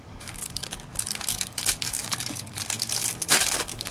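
Foil wrapper of a Yu-Gi-Oh! booster pack crinkling and crackling as hands work at it to open it. It grows louder near the end.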